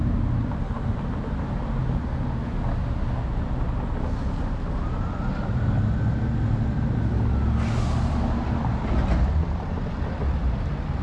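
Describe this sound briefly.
Steady traffic at a busy city intersection: a continuous low rumble of passing cars and buses.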